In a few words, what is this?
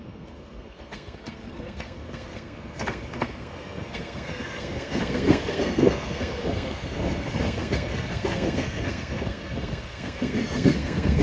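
train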